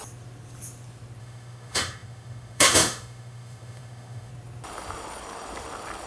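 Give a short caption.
Dishes and utensils clinking as food is handled: a few sharp clinks.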